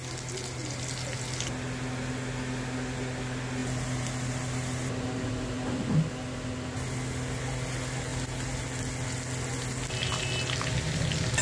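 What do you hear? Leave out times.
Onions and spices sizzling in hot oil in a wok, stirred with a metal slotted spatula that clinks and scrapes against the pan now and then.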